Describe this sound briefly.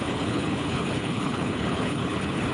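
Airbus A400M Atlas's Europrop TP400 turboprop engines running on the ground, their eight-bladed propellers turning.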